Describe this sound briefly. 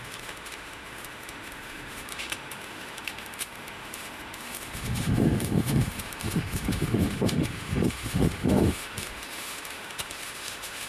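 Bubble wrap and a clear plastic sleeve crinkling and crackling as they are handled and unwrapped by hand, with scattered crackles and a few louder bumps of handling.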